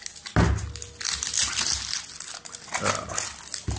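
Plastic packaging of a Flex Tape roll crinkling and crackling irregularly as it is handled and pulled open, with a couple of soft knocks.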